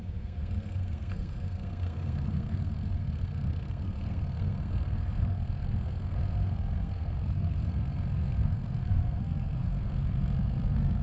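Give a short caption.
Strong wind buffeting the microphone: a loud, steady low rumble that sounds like a car engine.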